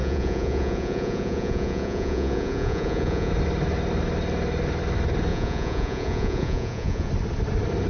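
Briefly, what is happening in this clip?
A boat's outboard motor running steadily at low speed.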